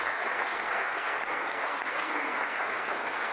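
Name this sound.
applause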